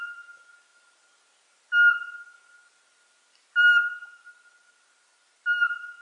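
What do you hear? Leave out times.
Eurasian pygmy owl singing.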